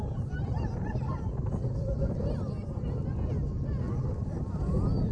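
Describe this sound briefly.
Riders screaming on a water coaster's drops and turns, many long falling cries one after another, over a steady rush of wind and ride rumble on the chest-mounted microphone.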